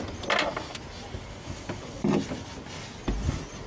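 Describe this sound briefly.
A brush dabbing and pressing fibreglass resin into a glass-fibre mat patch over a hole in a car's steel floor pan.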